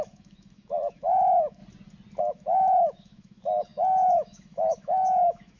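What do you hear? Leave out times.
Spotted dove (tekukur) cooing.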